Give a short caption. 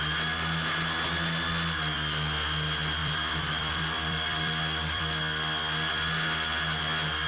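Tricopter's electric motors and propellers running with a steady whine, heard from the craft's onboard camera.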